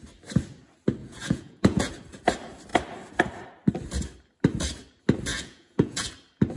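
Metal hand plane taking quick, short strokes along a wooden framing board, about two a second, each a sharp bite into the wood trailing off into a shaving hiss. The strokes work the ends of the board to plane out a slight crown.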